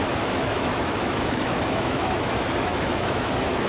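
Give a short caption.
Water pouring over a low river weir: a steady, even rush of white water.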